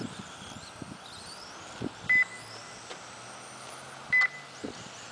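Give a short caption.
Radio-controlled touring cars racing, their motors giving short high whines that rise and fall as they pass. Sharp single beeps from the lap-counting system sound now and then, each time a car crosses the timing line.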